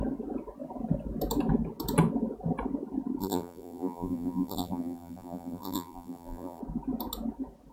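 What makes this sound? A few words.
computer mouse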